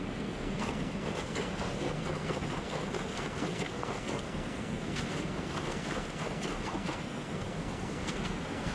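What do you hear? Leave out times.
Rushing, foaming water churning steadily, with repeated sharp splashes and clicks as a mesh bag of small oysters is dashed in the current to wash the mud off them.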